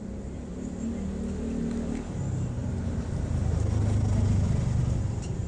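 A motor vehicle engine passing by: a low rumble that grows louder to a peak about four seconds in, then starts to fade.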